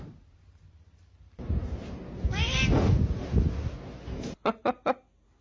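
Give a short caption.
A cat meowing amid rustling, as a heap of clothes lands on it.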